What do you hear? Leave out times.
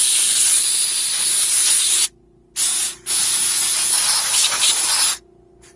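Aerosol spray can hissing through its straw nozzle onto an electric fan's oscillator switch, flushing out water and corrosion.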